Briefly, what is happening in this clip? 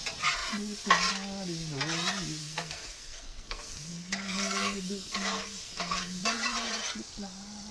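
Butter sizzling on a hot steel griddle plate while a metal spatula scrapes and taps across it in quick, irregular strokes. A man's low voice hums a few held notes in between.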